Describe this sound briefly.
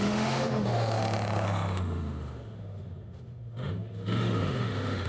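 Off-road truck's engine revving hard under load as it climbs a steep dirt obstacle.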